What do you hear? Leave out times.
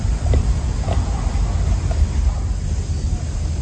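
Insects chirping steadily in the background, with a low rumble underneath. A few light clicks and knocks come from plastic containers being handled at a picnic table.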